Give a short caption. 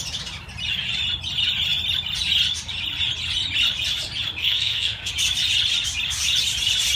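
A large flock of budgerigars chattering and chirping, many birds at once in a dense, steady chorus.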